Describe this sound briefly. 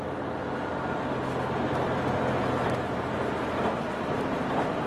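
Cabin running noise of an HC85 series hybrid railcar at speed: a steady rumble of wheels on rail with a steady low hum underneath, heard from inside the carriage.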